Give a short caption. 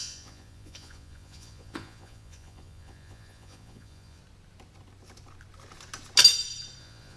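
Small metal parts being handled at the back of a V8 cylinder head: irregular light clicks and taps of a bolt, wire terminal and hand tool against the engine.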